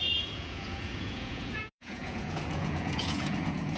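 Street traffic noise with one brief, high-pitched vehicle horn toot near the start, the loudest moment. About two seconds in, the sound cuts out for an instant, and a steadier low hum with a few light clinks follows.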